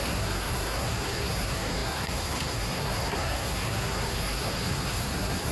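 Insect chorus in the trees: a steady high shrill with a lower buzzing that swells and fades every second or two. A few faint clicks come between two and three seconds in.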